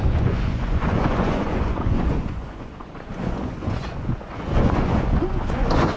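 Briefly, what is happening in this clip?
Wind rushing over the microphone of a camera skiing downhill through powder, with the hiss of skis in the snow.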